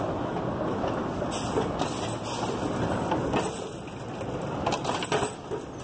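Store escalator running while carrying a rider up beside a shopping-cart escalator: a steady mechanical running noise with a few clicks and rattles.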